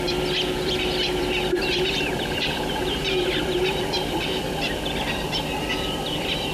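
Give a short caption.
Many birds chirping and calling together: a dense, continuous run of short, high chirps.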